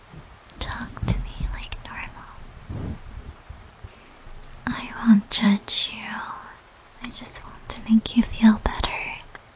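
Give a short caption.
A woman whispering close to the microphone in short, broken phrases, which the recogniser did not catch as words.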